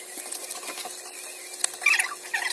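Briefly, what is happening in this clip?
Spatula stirring and scraping mashed plantain with egg and bacon in a nonstick frying pan, with scattered light taps against the pan and a few short high squeaks.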